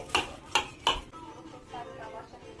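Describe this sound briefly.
Metal spatula cutting through a baked casserole in a glass baking dish, its edge clicking sharply against the glass.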